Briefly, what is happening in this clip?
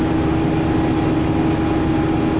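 Cabin noise inside a Scania K280UB city bus under way: its engine and drivetrain give a steady drone with a constant whine, holding an even pitch with no gear changes.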